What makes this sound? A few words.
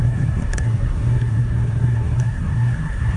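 underwater camera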